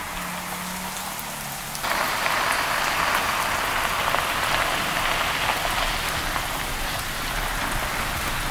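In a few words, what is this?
rain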